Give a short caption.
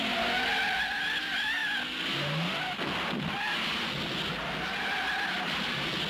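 Several cars racing flat out on an ice track, their engines revving up again and again while tyres squeal in long wavering tones as the cars slide.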